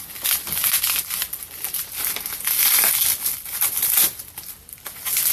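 Bubble wrap and packing tape crinkling and tearing as a doll is unwrapped by hand, in irregular crackles. A sharp crackle about four seconds in is the loudest.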